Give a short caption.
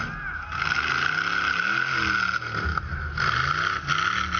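Rock bouncer buggy's engine revving hard in repeated rising and falling bursts as it climbs a steep dirt hill.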